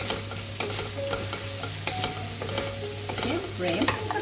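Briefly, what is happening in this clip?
Carrots and cabbage stir-frying with pork in a pan, sizzling, while a spatula stirs and scrapes through them with repeated clicks against the pan and squeaky sweeping scrapes.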